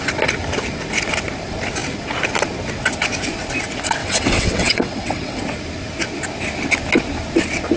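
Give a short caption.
Printed board pieces of a model-house puzzle kit being handled, slotted together and set down on a table: scattered light clicks, taps and paper rustles.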